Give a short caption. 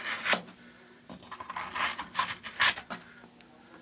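Short scraping strokes of a hand tool carving back foam scenery, coming in a few quick clusters with pauses between.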